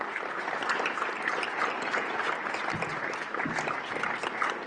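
Audience applauding, a dense, steady patter of many hands clapping at once.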